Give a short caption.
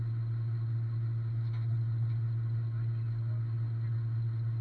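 Steady low drone of an idling tow truck's diesel engine, heard from inside the cab.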